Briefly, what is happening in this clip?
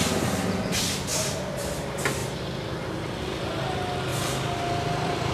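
Road traffic.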